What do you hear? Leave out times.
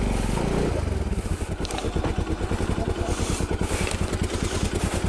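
Motorcycle engine running as the bike crawls over rough, muddy ground.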